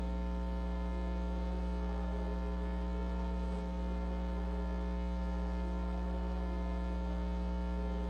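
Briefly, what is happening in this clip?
Steady electrical mains hum, a low buzz with many evenly spaced overtones.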